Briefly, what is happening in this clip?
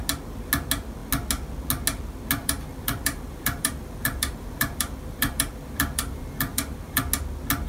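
Front-panel push button of a homebrew 6802 computer pressed over and over to single-step the CPU through the interpreter one instruction at a time.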